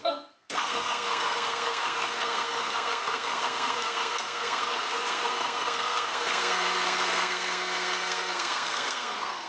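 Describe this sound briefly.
Electric stand mixer with a balloon whisk beating mascarpone and butter together in a ceramic bowl.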